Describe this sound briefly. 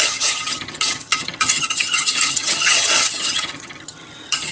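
Metal spoon stirring and scraping tomato paste around a stainless steel pot, clinking against the sides.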